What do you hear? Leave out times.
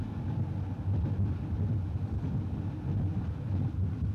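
Steady low rumble of a train running at speed, heard from inside the driver's cab, with some wind noise.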